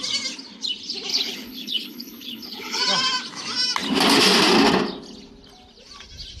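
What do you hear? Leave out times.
Goats bleating now and then.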